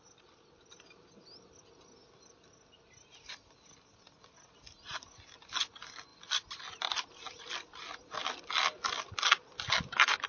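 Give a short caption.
Toddy tapper's knife shaving and scraping the fruit bunch of a palmyra palm to tap it for toddy.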